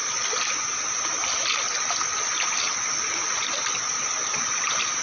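Water trickling and splashing at the side of a wooden canoe as a paddle is worked in the river, over a steady high insect drone, with a few light clicks.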